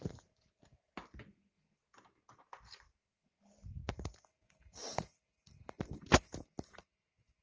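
Irregular sharp clicks, knocks and rustling, about a dozen separate sounds with short quiet gaps between them; the loudest is a sharp click about six and a half seconds in.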